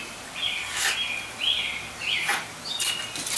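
Birds chirping, a series of short high calls every half second or so, with a few light clicks of something being handled close by.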